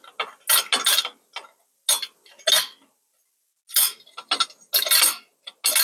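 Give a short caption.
Irregular metal clicks and light knocks as a motorcycle crash bar is held against the bike and its Allen cap bolts are started into their threads by hand.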